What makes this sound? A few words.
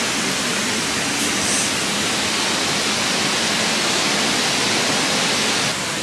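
waterfall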